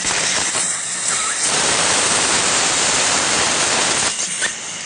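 Dental suction hissing steadily for about two and a half seconds, starting about one and a half seconds in and cutting off suddenly, with a few faint clicks of metal instruments before it.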